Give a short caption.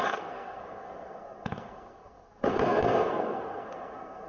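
Dominator Iron Gorilla fireworks cake firing: a brief hiss.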